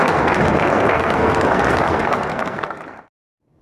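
Theatre audience applauding, a dense patter of many hands clapping that thins out and then cuts off suddenly about three seconds in.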